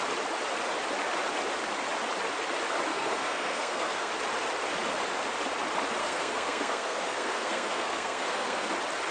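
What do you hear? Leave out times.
Small forest river in flood, its fast brown floodwater rushing steadily over its banks.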